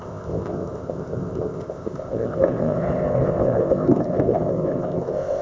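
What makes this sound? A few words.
bubbles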